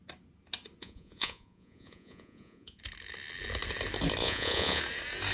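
A few light clicks as a battery-powered motor launcher is fitted against a gyroscope's wheel. About two and a half seconds in, the launcher's small electric motor starts whirring and grows steadily louder as it spins up the gyroscope's heavy metal wheel.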